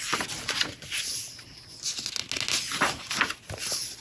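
Pages of a hardcover picture book being turned by hand: faint paper swishes and rustles, with a few quick crisp ticks of paper about two and a half seconds in.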